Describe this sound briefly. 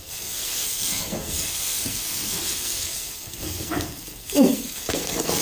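Dry grass straw rustling and crinkling as it is handled and pressed by hand into a cardboard box.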